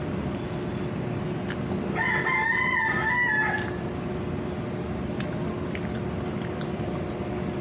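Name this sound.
rooster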